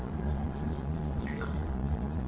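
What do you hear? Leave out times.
Steady low rumble of airport gate background noise, heard from inside the terminal through the window glass, with a brief faint voice in the first moment and a couple of faint clicks.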